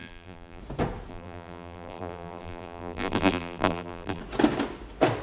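A SMEG coffee maker being shifted and pushed back on a stone kitchen countertop: a few scattered knocks and bumps, a light one about half a second in and several sharper ones between about three and five seconds in.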